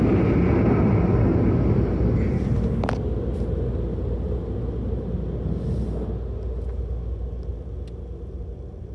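Car wash tunnel dryer blowers rushing air over the vehicle, heard from inside the cab. The noise fades steadily as the truck pulls clear of the dryers, with a single sharp click about two and a half seconds in.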